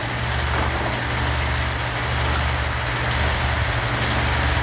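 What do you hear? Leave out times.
Table saw running steadily while a plywood panel is fed through the blade, cutting a rabbet along its edge.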